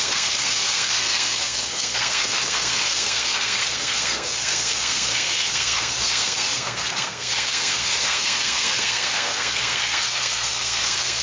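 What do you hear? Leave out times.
Hose-type pet grooming blow dryer running steadily, a loud rushing hiss of air blown over a puppy's coat, with a steady low motor hum underneath.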